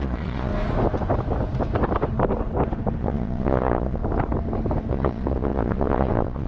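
Strong wind buffeting the microphone aboard a small sailboat under sail, with water rushing along the hull. The wind comes in uneven gusts.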